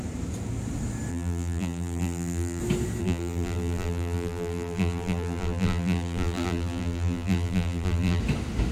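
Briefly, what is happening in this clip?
Kintetsu electric limited express train moving through the station's points, wheels clicking over rail joints and crossings over a steady low rumble.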